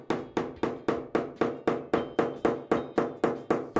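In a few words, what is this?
hammer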